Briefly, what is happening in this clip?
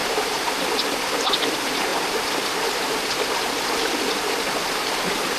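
Steady rush of flowing stream water, with a few brief sharp clicks scattered through.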